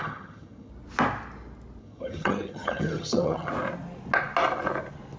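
Chef's knife chopping cooked beets on a wooden cutting board, a few sharp knocks of the blade on the board. In the second half, scraping and clatter as the beet pieces are pushed off the board into a frying pan.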